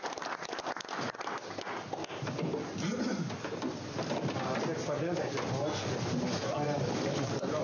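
A group of hockey players clapping their hands. About two and a half seconds in, several men's voices take over, calling out and talking over one another.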